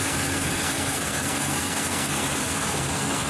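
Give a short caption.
Kubota ER447 combine harvester running steadily as it cuts and threshes ripe rice. The engine and machinery make a constant, loud drone with steady engine tones throughout.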